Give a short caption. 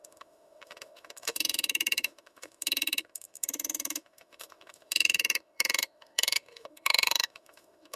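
Hand tools working the bolts and timing cover on a VQ35DE V6 engine.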